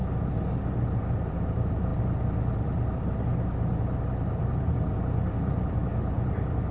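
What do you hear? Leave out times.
Heard from inside the bus: the Isuzu Erga city bus's six-cylinder turbo-diesel engine running steadily with a low hum.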